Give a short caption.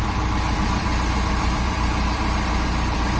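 BMW 320d's N47 four-cylinder diesel engine, heard from inside the cabin, settling into a steady idle just after a start.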